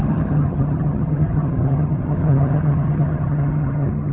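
Airbus A319 jet engines at takeoff thrust as the airliner climbs away, a steady low jet noise that begins to fade near the end.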